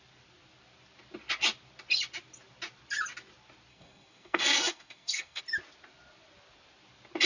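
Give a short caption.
A clear plastic container scraping and creaking as it is handled and worked with wire.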